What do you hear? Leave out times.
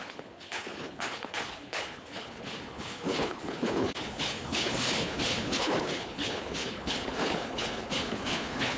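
A string of firecrackers going off in rapid succession.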